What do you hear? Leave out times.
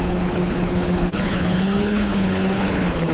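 Snowmobile engine running under way, its pitch rising and falling as the throttle opens and closes.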